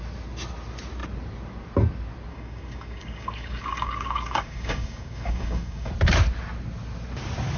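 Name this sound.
knocks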